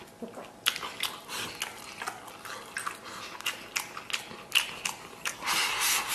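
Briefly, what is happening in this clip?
Close-up eating sounds: a man chewing and biting mouthfuls of rice and braised beef, with dense small wet clicks throughout.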